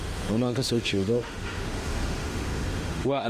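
A man speaking Somali in short phrases near the start and again near the end. A steady background hiss fills the pause between them.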